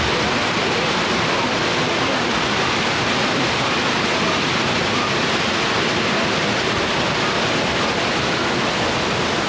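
Steady rush of falling water from an artificial waterfall splashing into a ride's boat channel.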